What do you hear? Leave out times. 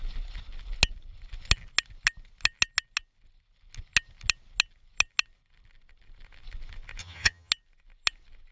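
Mountain bike ridden fast down a dirt trail and rough gravel road: wind rumbling on the microphone and tyre noise that swell and fade with speed.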